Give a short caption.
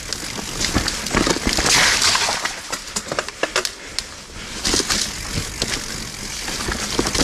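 Sonder Evol GX mountain bike ridden down a rough, muddy trail: tyres rolling over the dirt with frequent knocks and rattles from the bike.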